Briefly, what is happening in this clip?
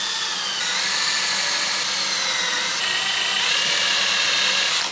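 A run of quick, short hand-plane strokes on a small walnut piece.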